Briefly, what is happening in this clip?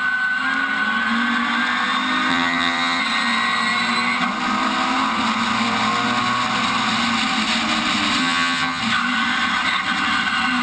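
Rallycross car's engine heard from on board, running hard under racing load.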